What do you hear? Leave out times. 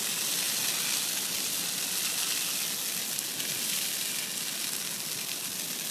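Large brush-pile bonfire burning.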